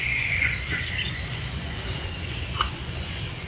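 Steady, high-pitched insect chorus: a continuous shrill drone in a few tight pitch bands.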